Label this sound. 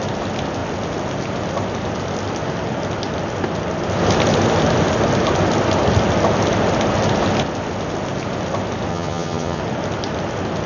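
thunderstorm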